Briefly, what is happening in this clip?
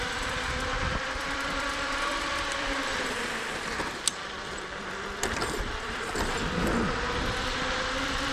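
Electric scooter's 800 W motor whining while riding, its pitch slowly rising and falling as the speed changes, with a few sharp knocks from the road.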